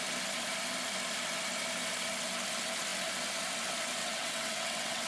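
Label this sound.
radial engine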